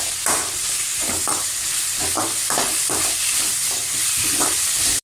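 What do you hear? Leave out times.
A spatula stirring chopped tomatoes and onions in a kadai of hot oil, sautéing them soft.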